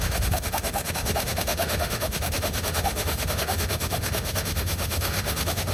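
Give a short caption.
Friction-fire hand drill: a velvetleaf spindle tip, spun rapidly back and forth between the palms, grinding steadily in the socket of a wooden hearth board, with a continuous fast rubbing.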